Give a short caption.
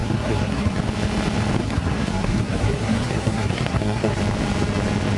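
A motor running steadily with a low, even hum, with wind rushing over the microphone.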